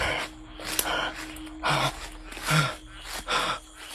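A man breathing hard in short gasps, five breaths about one every 0.8 seconds, some with a little voice in them, over a faint steady hum.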